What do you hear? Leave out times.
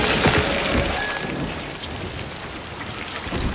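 Rain pouring down in a steady hiss.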